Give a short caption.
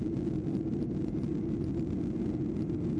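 Steady low drone of a Boeing 757-200 airliner's cabin in descent: engine and airflow noise heard from inside, even throughout with no changes.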